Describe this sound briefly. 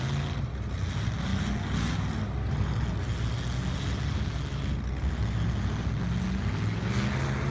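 Several demolition derby cars' engines revving hard at once, pitch climbing and falling in repeated surges as the drivers accelerate and back up.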